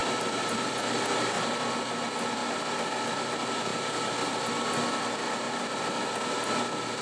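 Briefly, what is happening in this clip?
Pullmax-type reciprocating sheet-metal machine running steadily while aluminium sheet is worked under its tool.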